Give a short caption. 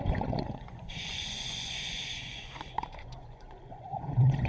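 Scuba regulator breathing underwater.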